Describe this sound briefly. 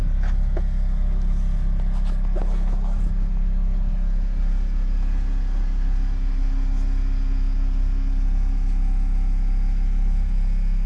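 Boat engine running steadily, a low, even rumble.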